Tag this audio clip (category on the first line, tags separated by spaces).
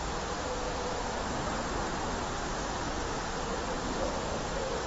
Soundscapes > Nature
alice-holt-forest artistic-intervention data-to-sound Dendrophone modified-soundscape natural-soundscape nature raspberry-pi sound-installation soundscape weather-data